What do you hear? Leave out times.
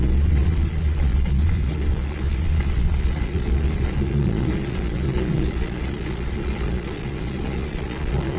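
Steady rain during a thunderstorm.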